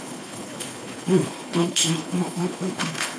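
A woman with a mouthful of crab humming in short low pulses, about four a second, starting about a second in. Near the end come sharp clicks and cracks of snow crab shell being broken and pulled apart by hand.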